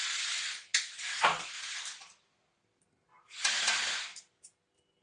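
Scissors snipping through fresh betel leaves, with the leaves rustling, in three spells with quiet gaps between. A low thump comes just after the start, and a few short clicks near the end.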